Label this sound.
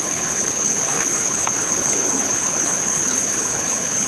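eel splashing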